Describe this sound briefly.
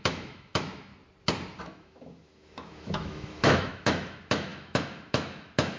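Hammer blows on a wooden block, driving a polyethylene auger-trough liner end piece down into a corn head's steel auger trough until it snaps into place.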